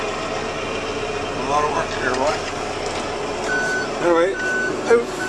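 A vehicle's reversing alarm beeping: a steady high beep repeating a little faster than once a second, starting about three and a half seconds in, over a steady background rush.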